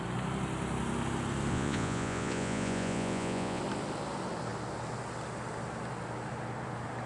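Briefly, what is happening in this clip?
Highway traffic passing.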